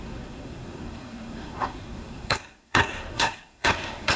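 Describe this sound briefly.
Hand tools working concrete roof tiles loose.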